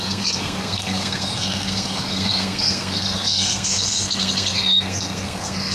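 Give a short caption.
Wild birds chirping and calling in a busy chorus.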